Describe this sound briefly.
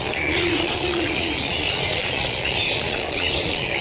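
Small birds chirping and twittering at random over a steady faint background hiss.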